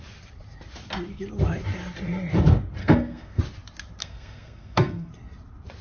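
Handling noises: a few scattered knocks and clunks, with rustling as a quilted moving blanket and other things are shifted about.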